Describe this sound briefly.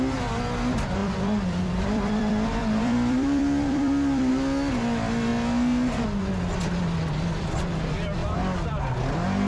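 Mark II Ford Escort rally car's 2.5-litre Cosworth YB four-cylinder engine, heard from inside the cabin, driven hard on track.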